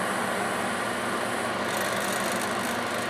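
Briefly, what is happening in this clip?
Open headstock gear train of a 1956 Pratt & Whitney 12C lathe running steadily: meshing gears with a steady whine under an even mechanical whir, the drive clutch only feathered, partly engaged, so the oiled gears aren't flinging oil.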